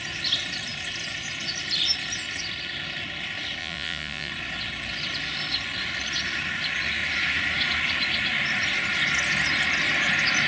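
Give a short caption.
An LE 5100 kW (class 060-EA) electric locomotive hauling a freight train approaches from a distance.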